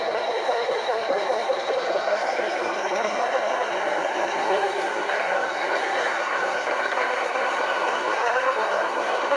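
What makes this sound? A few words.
RC truck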